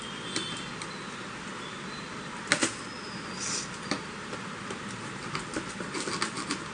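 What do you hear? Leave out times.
Handling noise from headphone packaging: a white foam packing tray and plastic-wrapped cable being lifted and set down, with scattered knocks and rustles over a steady background hum.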